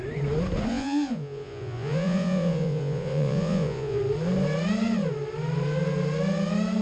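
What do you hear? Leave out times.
FPV drone's electric motors and propellers buzzing loudly.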